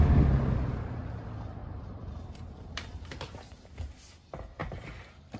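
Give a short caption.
Lakewood P-23 20-inch box fan switched off.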